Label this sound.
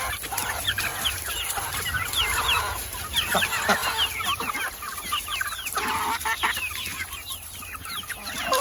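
chicken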